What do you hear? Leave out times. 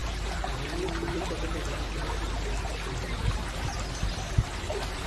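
Steady rush of flowing water, like a stream, with a few brief soft clicks.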